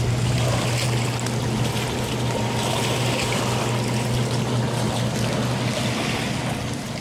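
Small waves lapping and splashing among the rocks of a rock breakwater, with many small ticks and trickles. A steady low engine hum sits under it and fades out about six seconds in.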